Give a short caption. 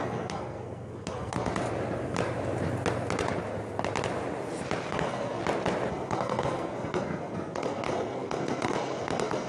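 Aerial fireworks going off.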